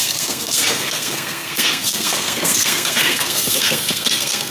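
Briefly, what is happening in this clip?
Indian ringneck parrot's feet tapping and scratching on wooden floorboards as it hops and dances about: a scatter of irregular light clicks and scrapes.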